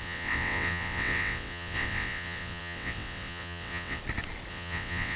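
Scattered clicks and knocks from handling a just-landed crappie on the line and rod, the sharpest about two seconds in, over a low rumble of wind or handling on the microphone.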